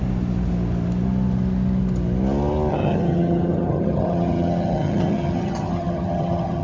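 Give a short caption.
Side-by-side UTV engines running and revving as they drive through a flooded mud trail, the pitch rising and falling with the throttle.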